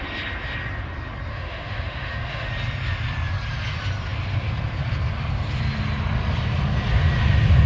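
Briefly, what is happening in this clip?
Jet airliner engines at close range: a steady low rumble with a turbine whine that glides up and down in pitch.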